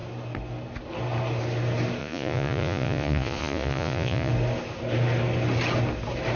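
Washing machine motor humming in on-off pulses just under a second long as it works through its wash cycle, not yet at the rinse. A couple of sharp knocks come from handling, one at the very start and one about half a second in.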